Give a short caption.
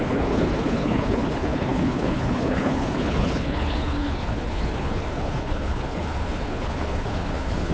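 Steady rumble and hiss of a busy metro station concourse.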